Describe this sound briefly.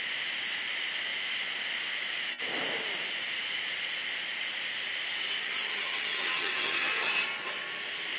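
Circular saw cutting through a teak board.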